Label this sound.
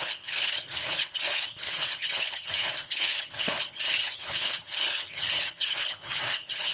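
hand saw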